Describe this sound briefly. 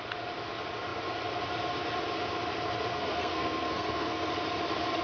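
A Union Pacific bulk commodity freight train approaching.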